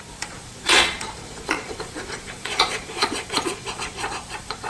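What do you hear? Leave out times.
Scattered light metallic clicks, taps and scrapes of hand work on a motorcycle carburetor, as the throttle slide with its spring and needle is lowered into the carburetor body and located with a small hook.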